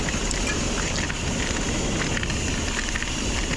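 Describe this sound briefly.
Steady rushing wind noise on the microphone of a camera riding along on a mountain bike, with the bike's rolling noise underneath.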